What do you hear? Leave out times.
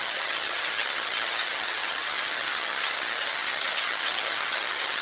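Steady rain falling, a continuous hiss dotted with many close individual drop hits.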